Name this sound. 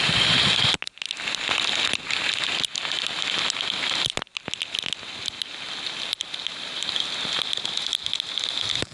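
rain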